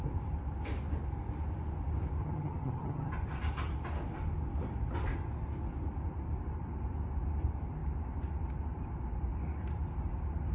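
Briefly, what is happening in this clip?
Steady low rumble of a Hokuriku Shinkansen E7/W7-series train heard from inside the passenger car while it runs along the line. A few faint light clicks come now and then.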